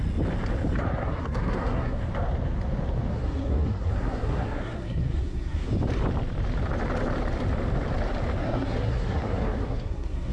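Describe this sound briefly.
Wind buffeting the handlebar-mounted camera's microphone over the rumble of knobby mountain bike tyres on a loose dirt trail at speed, with a few sharp knocks from bumps and several brief quieter moments.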